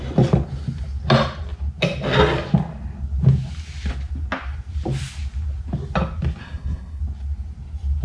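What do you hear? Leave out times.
Wooden luthier's cam clamps being handled and set on a guitar bridge during its glue-up: scattered wood-on-wood knocks, rubs and clicks.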